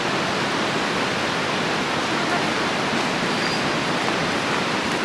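Steady rushing of a fast-flowing river: an even hiss with no breaks.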